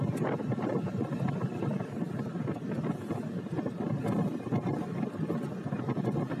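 Motorcycle riding along a road: engine and road noise mixed with wind noise on the microphone, steady throughout with a few faint knocks.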